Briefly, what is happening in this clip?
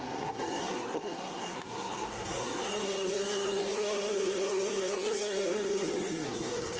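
Upright vacuum cleaner motor running steadily with a constant whine.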